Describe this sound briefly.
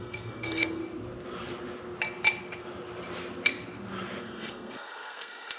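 Steel rifle barrel and bolt-action receiver clinking and tapping together as the cut-down barrel is fitted to the action. A few short, ringing metal clinks.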